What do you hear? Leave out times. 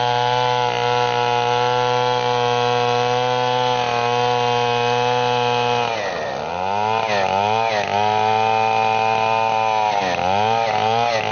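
Stihl MS 070 two-stroke chainsaw running at high revs, ripping lengthwise along a mahogany log.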